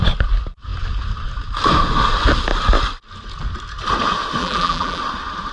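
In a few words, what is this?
pool water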